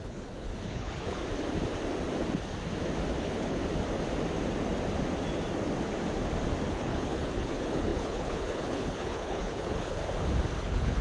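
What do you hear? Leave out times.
Mountain stream water rushing steadily.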